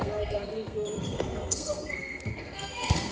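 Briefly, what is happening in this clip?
Volleyball being struck and thudding on a hard sports-hall floor at intervals during a rally, with players' voices calling out. The hall makes both echo.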